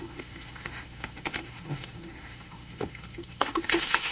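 Water dripping and sloshing in a plastic shipping bag and bowl as a stingray is handled, with scattered drips at first and a burst of splashing near the end.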